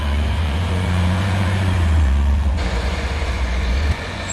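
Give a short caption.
Diesel engine of an automated side-loader garbage truck running steadily while the hydraulic arm works, with sharp knocks of carts being tipped and set down, and a few short hisses of the air brakes.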